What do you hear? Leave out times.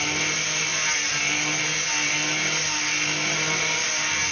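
Angle grinder with a cutting disc running steadily as it cuts through the plastic top of a paint bucket, a constant high whine.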